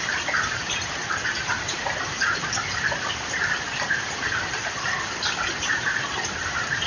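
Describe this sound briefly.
Steady heavy rain falling, a dense even patter of drops.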